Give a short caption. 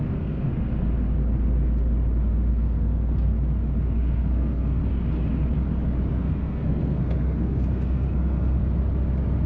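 MAN TGX truck's diesel engine and road noise heard from inside the cab while driving: a deep steady rumble.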